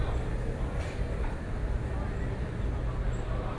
Zhongshan District, Taipei City - on the Road
walking on the road, Environmental sounds, Traffic Sound, Binaural recordings, Zoom H4n+ Soundman OKM II
6 February 2014, 13:20